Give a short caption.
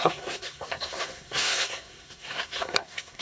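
Clear plastic packaging wrap being crumpled and pulled off by hand: a run of crinkles and crackles.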